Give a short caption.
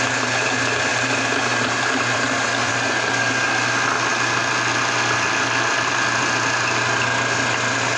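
Small hard pieces of white candy clicking and rattling as hands stir them on a tray.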